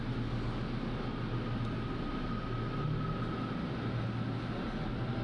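LRT Line 2 electric light-rail train heard from inside the car as it pulls out of a station and gets under way: a steady low rumble, with a faint high whine from about a second in that fades a few seconds later.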